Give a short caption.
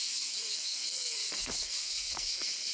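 Steady high-pitched insect chorus.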